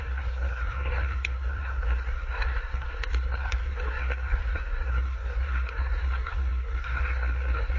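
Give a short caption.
Mountain bike rolling along a wet gravel track, picked up by a GoPro on the bike or rider: a heavy, steady low rumble of tyre and trail vibration and wind on the microphone, with a constant hum and a few sharp clicks and rattles.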